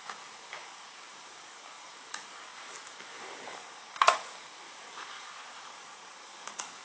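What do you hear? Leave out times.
Scattered clicks of a computer mouse and keyboard, some in quick press-and-release pairs.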